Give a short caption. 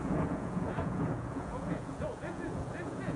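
Severe thunderstorm: loud, heavy rain pouring onto pavement, with thunder rumbling.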